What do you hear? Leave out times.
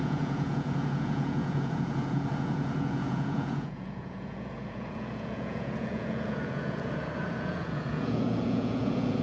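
Diesel engines of harvest machinery running steadily.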